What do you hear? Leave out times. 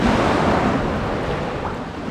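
Sea kayak paddle strokes splashing through calm sea water, over the steady wash of water lapping in a sea cave.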